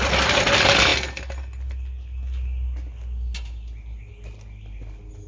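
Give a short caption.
Daytona 3-ton low-profile floor jack being rolled across rough concrete.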